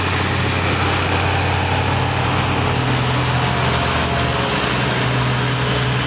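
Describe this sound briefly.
John Deere 4020 tractor's six-cylinder engine working hard under full load as it pulls a weight-transfer sled.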